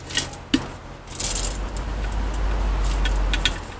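Light knocks and taps from a plastic bucket of potting soil being tipped and handled. A steady low rumble comes in about one and a half seconds in and stops shortly before the end.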